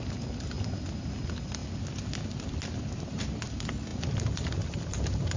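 Crackling fire: irregular sharp pops and snaps over a low steady rumble.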